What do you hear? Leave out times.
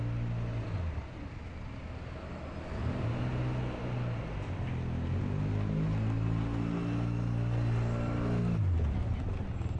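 Road vehicle engine on a city street.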